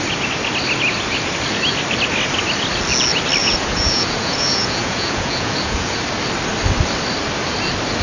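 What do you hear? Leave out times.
Forest birds calling over a steady outdoor hiss: short trills and chirps.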